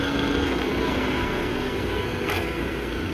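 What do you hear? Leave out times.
A car engine running at idle over a steady outdoor hiss.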